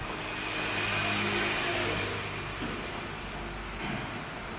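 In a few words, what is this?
car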